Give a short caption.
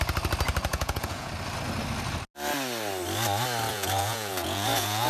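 Single-cylinder diesel engine of a công nông tractor-truck running steadily while its dump bed tips a load of firewood.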